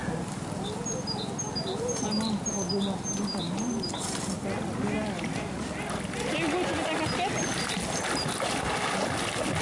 People at the beach of a small lake in Luberon.
Motte d'Aigues (La), France